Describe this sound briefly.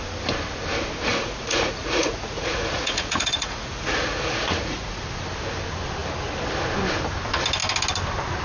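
Ratchet wrench clicking in four short bursts of rapid clicks, with single knocks of tools and metal parts in between.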